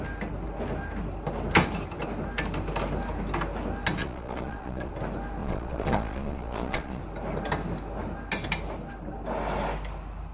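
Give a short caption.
A screwdriver and fingers working at the plastic frame of an Epson XP-342 inkjet printer, making scattered light clicks and taps while a screw holding the circuit board is loosened.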